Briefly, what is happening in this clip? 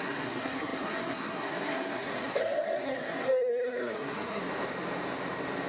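R62A subway train at the platform: a two-tone door chime.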